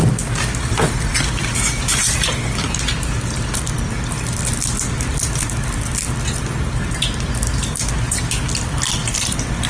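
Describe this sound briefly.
Cooked crab and prawn shells being cracked and peeled apart by hand over a paper plate: scattered small clicks and cracks, a few sharper snaps, over a steady low hum.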